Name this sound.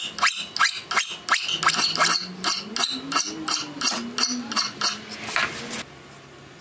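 file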